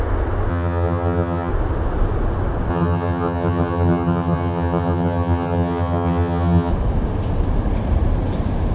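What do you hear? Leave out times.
Dense, steady rumbling noise from an experimental film's soundtrack played in a screening room.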